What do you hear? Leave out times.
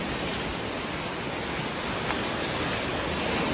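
Steady rush of sea surf, waves breaking on the shore and rocks.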